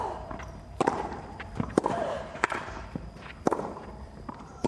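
Tennis ball struck back and forth on a clay court: sharp racket hits about once a second, starting with the serve, some followed by a player's short grunt.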